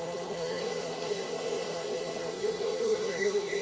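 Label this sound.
lawn mower engine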